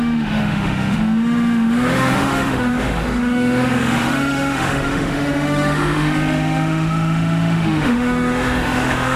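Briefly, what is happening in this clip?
BMW 325is race car's straight-six engine under hard driving, heard from inside the cabin.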